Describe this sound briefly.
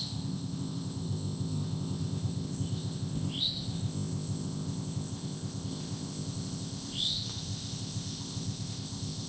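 Dusk outdoor ambience: a steady high-pitched drone of insects.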